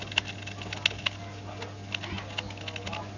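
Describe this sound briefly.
Scattered small irregular clicks and crackles of soldering work on a TV inverter circuit board, over a steady low electrical hum.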